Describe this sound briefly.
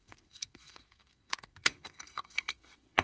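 Hard plastic clicking, creaking and snapping as the Sonoff Basic's snap-fit case is prised apart by hand, with scraping handling noise in between.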